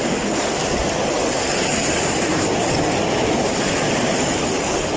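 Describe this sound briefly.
Sea waves and surf, a steady rush of water with some wind.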